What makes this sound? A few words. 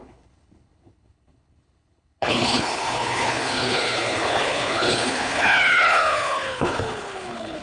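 biscuit joiner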